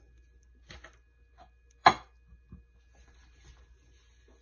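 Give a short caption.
Kitchen items being handled by hand.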